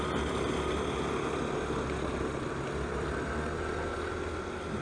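A steady engine hum over outdoor background noise, slowly growing fainter.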